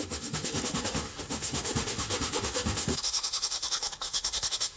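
A small painted 3D-printed plastic part rubbed back and forth on sandpaper in quick short strokes, sanding its edges and bottom. From about three seconds in, the scratching gets lighter and thinner.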